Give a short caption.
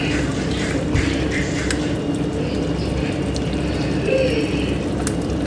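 A spoon scooping thick chicken tomato stew from a pot into a bowl, with soft wet plops and light scrapes, over a steady low hum.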